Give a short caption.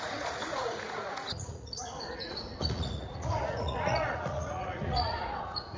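Live sound of a basketball game on a hardwood gym floor: sneakers squeaking in many short chirps and a ball bouncing, over spectators' voices.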